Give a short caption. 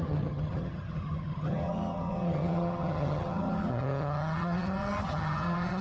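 Triumph Street Triple RS three-cylinder engine through an aftermarket Spark exhaust, heard close to the silencer while riding.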